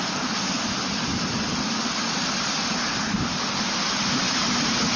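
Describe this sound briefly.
Steady rush of fast-flowing stream water, an even noise that does not change.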